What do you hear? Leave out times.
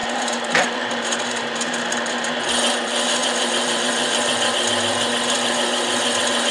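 Harbor Freight mini lathe running steadily while a metal part is turned, a motor whine with several fixed tones.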